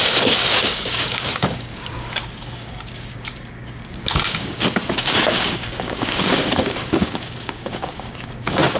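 Tissue paper crinkling and rustling as it is rummaged through and pulled out of a gift bag. It comes in several bursts, with a quieter stretch of a couple of seconds between them.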